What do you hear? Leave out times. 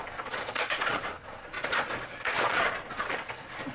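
Stiga Stanley Cup rod hockey game in fast play: a steady run of irregular plastic clacks and rattles as the rods are pushed and spun, the players strike the puck and the puck hits the boards.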